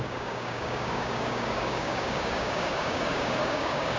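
Steady, loud rush of falling water from a dark-ride boat flume's waterfall, with a low hum underneath and a brief knock at the very start.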